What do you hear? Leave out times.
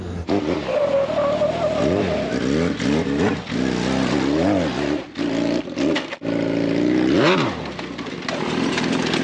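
Motorcycle engines, a Suzuki Hayabusa and a dirt bike, revving up and down at low speed while rock crawling.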